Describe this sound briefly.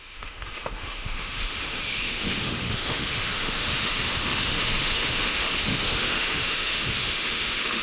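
Wind rushing over an action camera's microphone as a mountain bike rolls down a dirt trail, with tyre noise on the dirt and the bike knocking and rattling over bumps.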